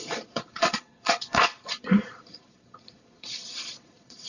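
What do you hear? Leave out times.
Plastic paper craft punch and cardstock being handled: a run of clicks and paper rustles.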